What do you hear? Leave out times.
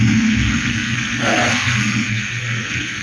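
Mostly room tone: a steady hiss.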